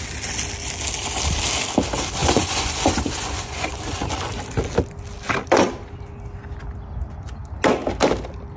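Parts being handled during an engine air filter change: the old pleated paper filter and the airbox are rustled and scraped, with a scattering of sharp clicks and knocks. Two loud knocks come about five and a half seconds in and about seven and a half seconds in.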